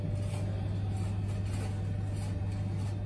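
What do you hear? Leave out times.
A steady low hum with no change in pitch or level, and a few faint light ticks now and then.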